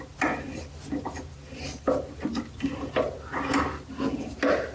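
Hand tap in a tap wrench being turned into a steel blank held in a lathe chuck, cutting an M6 thread: irregular sharp clicks, about six in all, as it cuts and breaks its chip. The tap is dull and worn.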